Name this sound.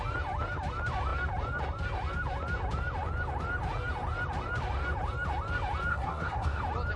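siren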